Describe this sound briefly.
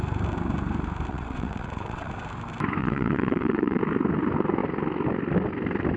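CH-53E Super Stallion heavy-lift helicopter's rotors and turbine engines running as it flies low overhead.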